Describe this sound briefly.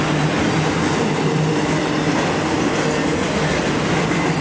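CSX freight train of autorack cars rolling past at speed: a steady loud rumble and clatter of steel wheels on the rails, with a constant low hum underneath.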